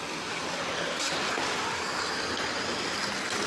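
Skateboard wheels rolling on a concrete bowl, a steady rolling noise, with one sharp clack about a second in.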